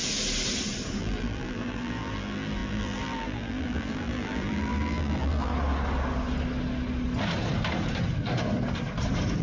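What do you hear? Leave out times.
Mack front-loader garbage truck running as it pulls up to a dumpster.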